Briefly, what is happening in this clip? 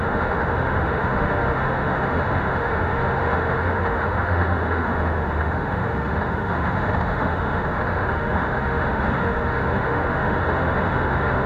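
Polaris Sportsman 570 ATV's single-cylinder engine running steadily while the quad rides along a dirt trail.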